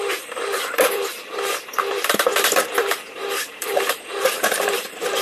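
Knife and metal mesh strainer clicking and scraping while a sea pineapple is cut and cleaned in a stainless steel sink, with a sharp metallic click about a second in and a run of quicker, lighter clicks after it.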